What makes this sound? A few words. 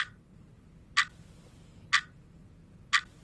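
clock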